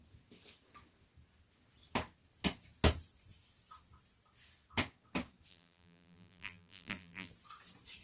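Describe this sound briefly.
Scattered sharp clicks and knocks at uneven intervals.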